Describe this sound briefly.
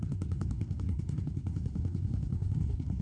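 Can-Am ATV's big-bore-kitted 840 V-twin engine idling steadily, a continuous low exhaust rumble.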